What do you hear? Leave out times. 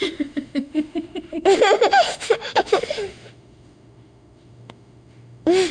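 A toddler giggling and laughing in two bursts: a pulsing giggle that rises into louder laughter.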